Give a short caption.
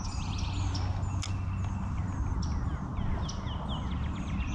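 Several birds calling and singing: short falling chirps and rapid trills of repeated notes, over a steady low rumble.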